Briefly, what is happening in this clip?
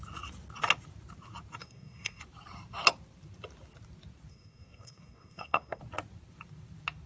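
Ratchet and spark plug socket on an extension, clicking and clinking metal on metal as a spark plug is loosened and unscrewed.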